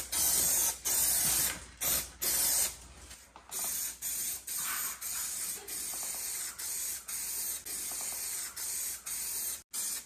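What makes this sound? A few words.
aerosol spray can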